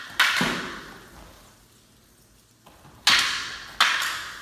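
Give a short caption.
Wooden jo staff and wooden bokken clacking against each other.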